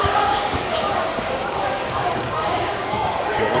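Basketball bouncing on a hardwood gym floor during live play, with a low murmur of crowd voices echoing in the gym and a few short knocks.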